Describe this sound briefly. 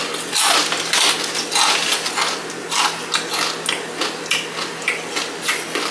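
Biting and chewing crisp kettle-cooked jalapeño potato chips.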